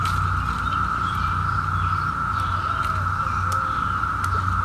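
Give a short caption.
A dense chorus of Brood X periodical cicadas: a steady, unbroken high drone. Faint bird chirps sound above it and a low hum runs beneath it.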